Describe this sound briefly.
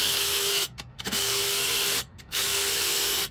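Power ratchet spinning out the 12 mm bolts on an Acura TL's upper intake manifold.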